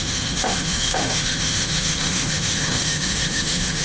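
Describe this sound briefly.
DigiHero 3D pen's small filament-feed motor whirring steadily as it pushes PLA through the hot nozzle, starting just after a click.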